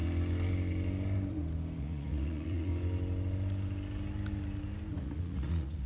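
Engine of an off-road 4x4 running steadily with a deep hum, its pitch rising and falling a little a couple of times as the throttle changes.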